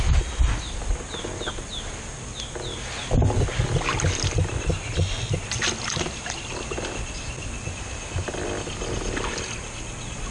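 Scattered knocks and clicks from a pedal kayak's hull and fittings as it moves through calm water, with one louder thump about three seconds in. Between about a half and two and a half seconds in, a bird gives a quick run of short, falling chirps.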